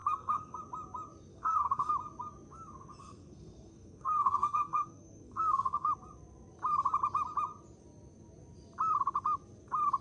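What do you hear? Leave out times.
Zebra dove (perkutut) cooing.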